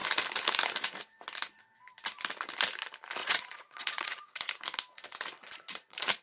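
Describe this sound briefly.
Plastic instant-noodle packet crinkling as it is handled.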